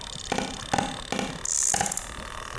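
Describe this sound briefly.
Sperm whales clicking underwater.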